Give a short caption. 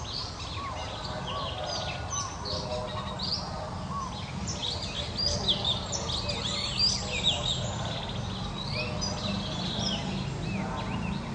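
Outdoor birdsong.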